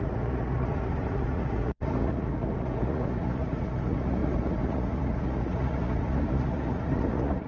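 Utility vehicle (a ranch 'mule' side-by-side) running steadily as it drives over pasture, its engine hum mixed with driving noise. The sound cuts out for a moment about one and a half seconds in, then carries on.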